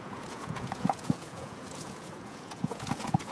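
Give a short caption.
A pit bull terrier shoving and mouthing a large hard plastic Jolly Ball over grass and sandy ground: irregular knocks, thuds and scrapes of the ball and paws, with a few louder knocks.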